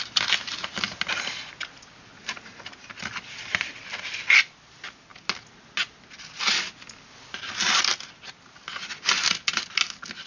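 Acorn barnacle (Semibalanus cariosus) shell plates being handled on cardboard: dry scraping, rubbing and small clicks in irregular bursts, with one sharper click about four seconds in.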